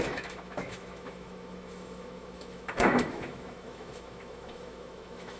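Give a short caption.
Refrigerator door being shut.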